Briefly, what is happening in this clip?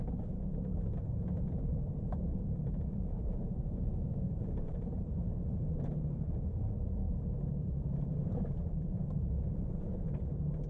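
Iveco S-Way's 12.9-litre Cursor straight-six diesel running steadily under way, a deep low hum mixed with road noise.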